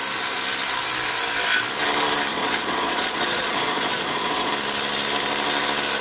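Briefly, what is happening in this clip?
Wood lathe spinning a large jacaranda bowl blank while a bowl gouge cuts it: a steady hiss of shavings over the hum of the spinning lathe.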